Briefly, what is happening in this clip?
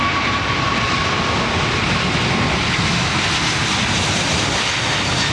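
Airbus A380's four turbofan engines at takeoff thrust during the takeoff roll and rotation: a steady, loud rush of jet noise.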